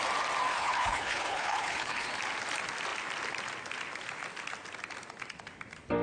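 Concert audience applauding, the clapping fading away over several seconds. Near the end a keyboard comes in with sustained chords.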